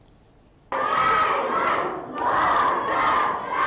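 Crowd of schoolchildren cheering and shouting, with clapping. It starts suddenly about a second in, after a quiet opening.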